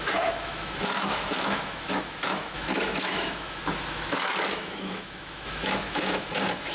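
Irregular short metallic clicks and rattles from a cordless impact driver and its socket working the window regulator bolts inside a vehicle door, with a quick cluster of clicks near the end.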